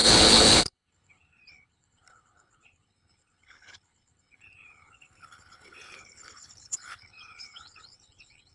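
Two loud bursts of static-like glitch noise, the transition effect, ending about half a second in. Then faint birds calling in open country, a few short falling whistles over a faint high hiss from the middle on.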